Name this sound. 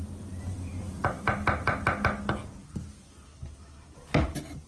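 chopping knife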